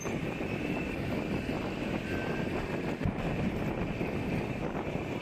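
Wind buffeting the microphone over a vehicle engine's steady running, with a short low knock a little past two and a half seconds in.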